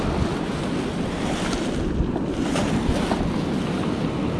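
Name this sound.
wind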